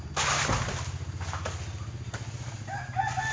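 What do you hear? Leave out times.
A steady low engine-like hum throughout.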